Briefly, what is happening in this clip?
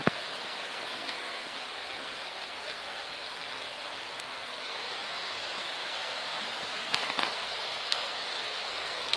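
Heavy rain and muddy runoff water rushing over the ground, a steady hiss with a couple of sharp clicks.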